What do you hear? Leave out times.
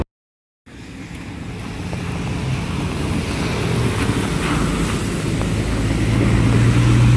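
Mercedes-Benz Citaro city bus engine idling, heard from inside the cabin as a steady low hum. After a brief cut to silence, a Citaro is heard from the roadside pulling away.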